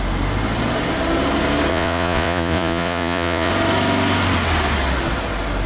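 Subaru Legacy B4 2.0GT DIT's turbocharged 2.0-litre flat-four revved once in neutral, heard at the tailpipes. The exhaust note climbs from idle, peaks about four seconds in, then drops back to idle.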